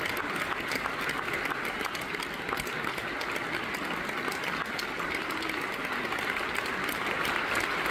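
Sustained applause from a theatre audience: many hands clapping in a dense, even stream that neither builds nor fades.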